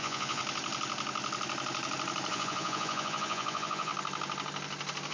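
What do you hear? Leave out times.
Yanmar YM2000 compact tractor's two-cylinder diesel engine running with a fast, even knocking beat as the tractor drives off.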